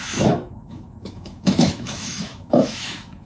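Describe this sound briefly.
Box cutter scoring and slicing the packing tape on a cardboard shipping box: short separate scrapes and clicks of the blade on tape and cardboard.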